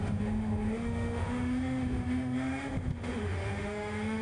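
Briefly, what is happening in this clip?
Race car engine heard from inside the cabin, pulling hard and revving up and down repeatedly as the car is driven flat out around a circuit.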